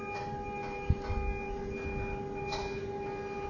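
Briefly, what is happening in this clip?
Hydraulic double-deck floor of a Schmitz trailer lowering: its hydraulic drive gives a steady whine, with a few sharp clicks and knocks from the moving deck along the way.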